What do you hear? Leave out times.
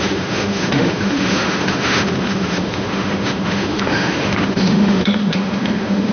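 Hands working at a tractor's front wheel hub: faint rustling of a paper towel wiping the hub nut and small scattered clicks of handling.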